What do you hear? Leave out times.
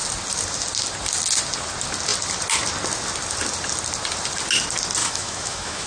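A steady sizzling hiss from a steaming toy cooking pot.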